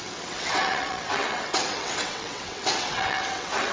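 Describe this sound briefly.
Grinding wheel of a carbide tool grinder sharpening the carbide teeth of a circular saw blade.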